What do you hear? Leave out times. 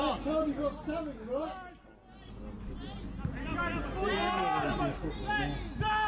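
Footballers and onlookers shouting and talking on the pitch, unclear and off-microphone.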